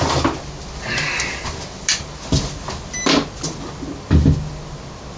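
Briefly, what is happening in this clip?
Irregular clicks and knocks of a charger lead, its mains plug and a plastic XT90 connector being handled and set down on a cutting mat, with a multimeter being put down among them.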